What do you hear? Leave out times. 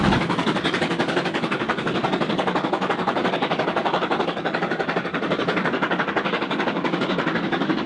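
Steam locomotive hauling a passenger train at speed, its exhaust beating in a fast, rapid chuff.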